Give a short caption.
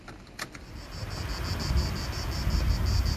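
A couple of faint clicks.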